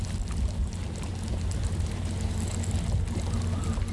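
Bass boat's outboard motor running at a steady speed, an even low hum under rushing wind noise.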